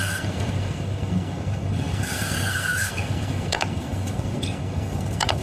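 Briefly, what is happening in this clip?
Workshop tool handling: two spells of scraping or rubbing.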